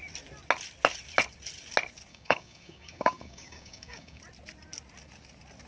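A small hatchet striking bamboo: five sharp chopping knocks in quick succession, about half a second apart, then a sixth, weaker one about three seconds in.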